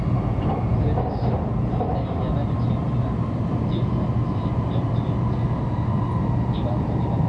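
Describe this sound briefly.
Steady rumble and rush of a Kyushu Shinkansen bullet train heard from inside the passenger car at speed, over a low steady hum. A whine falls slowly in pitch through the first two-thirds as the train slows for its stop.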